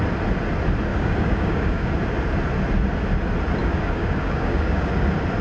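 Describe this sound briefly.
Freight train of covered hopper cars rolling past, a steady rumble of steel wheels on rail, heard from inside a car.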